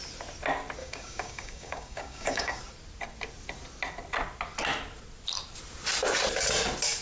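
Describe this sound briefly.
Metal clinks, taps and scrapes of Caterpillar D2 fuel injection pump units being handled and set down by hand onto the cast-iron pump housing.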